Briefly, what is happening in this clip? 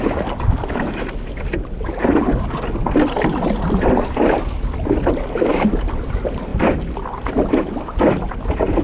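Double-bladed paddle dipping and splashing into the sea stroke after stroke.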